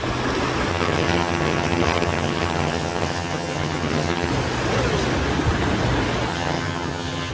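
Sea waves washing against shoreline rocks, a steady rush of water noise.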